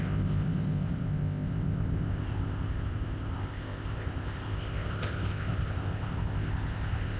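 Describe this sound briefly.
Street ambience: a steady low rumble of traffic and motorbikes, with wind on the microphone.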